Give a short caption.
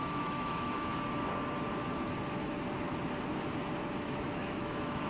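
Snack pellet extrusion line running: a loud, unbroken machinery drone from its motors, blowers and vibrating conveyors, with a thin high whine that fades in and out.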